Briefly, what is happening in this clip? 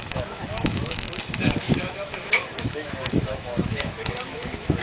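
Flux sizzling and crackling under an acetylene-heated soldering iron as it melts bar solder into a flat-lock copper roofing seam, with a few sharp crackles standing out. Voices chatter in the background.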